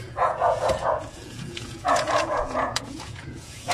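A dog barking repeatedly, in runs about a second and a half apart.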